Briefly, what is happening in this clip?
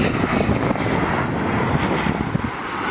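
A Tu-22M3 bomber's two turbofan jet engines running as it touches down and rolls out on the runway, a steady roar with a whine that falls slowly in pitch.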